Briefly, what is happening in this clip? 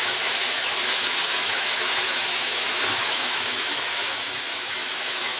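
Minced garlic sizzling gently in oil in a stainless steel frying pan, with tongs scraping and clicking against the pan.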